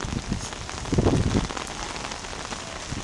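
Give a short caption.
Steady patter of rain on surfaces, dense with small drop clicks.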